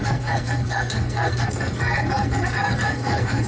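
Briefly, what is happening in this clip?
Stone roller grinding chepa shutki bhorta on a flat grinding stone (shil-pata).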